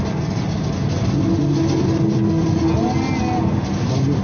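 A car driving along the road: steady engine and road noise heard from inside the vehicle. Faint pitched tones come through briefly around the middle.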